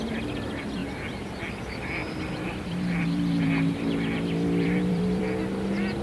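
Wetland chorus of frogs calling, short calls repeating about twice a second, over a low steady drone that slowly shifts in pitch.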